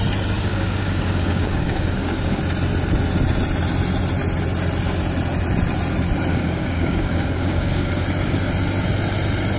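Sonalika DI-47 RX tractor's diesel engine running steadily under load as it drives a 6-foot rotavator through wet paddy soil.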